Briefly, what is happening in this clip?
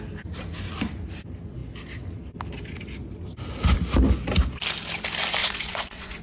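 Kitchen food-prep handling.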